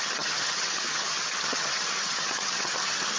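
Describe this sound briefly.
Steady outdoor hiss with many small ticks scattered through it, with no voices.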